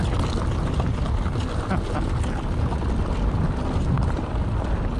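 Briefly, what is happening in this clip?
Wind rumble on a GoPro action camera's microphone while a mountain bike is ridden, with many small rattles and knocks from the bike over the trail.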